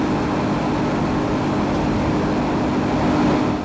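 FG Wilson 200 kVA generator set with a Scania diesel engine, running with its baffled doors open: a loud, steady engine noise with a constant hum. It is a bit loud.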